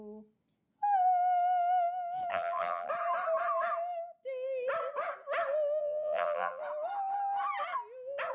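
Keeshond dog howling in long, wavering howls with short yips mixed in, starting about half a second in and breaking briefly twice.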